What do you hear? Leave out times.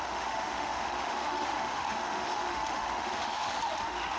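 Frozen gyoza sizzling and crackling in a hot frying pan on an induction hob, a steady hiss with many small pops.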